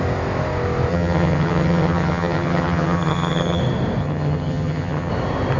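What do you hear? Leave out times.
Steady low rumbling background noise.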